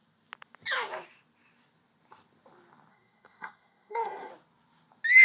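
Six-month-old baby's high-pitched squeals, three of them, each sliding down in pitch; the last, near the end, is the longest and loudest.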